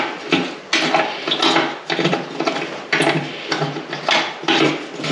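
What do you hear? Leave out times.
Irregular small metallic clicks and taps from a thumb screw being turned down by hand on a zero-turn mower's steel cover plate.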